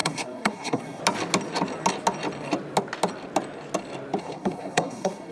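Quick, irregular clicking, about four clicks a second, from a knob being twisted by hand on the telescoping metal stand of a MOVEO foldable electric scooter.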